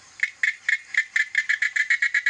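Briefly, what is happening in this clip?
European shags calling: a fast, rattling series of clicks.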